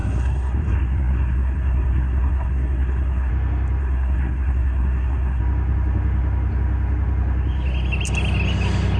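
Engine running steadily with a low, even drone.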